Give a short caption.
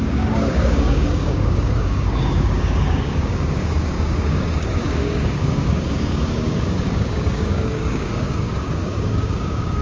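Road traffic on a busy street.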